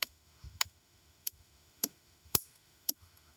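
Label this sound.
hammer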